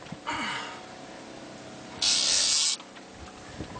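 Fishing reel's drag buzzing as a hooked shark pulls line off, in two short bursts: a weaker one about half a second in and a louder one about two seconds in.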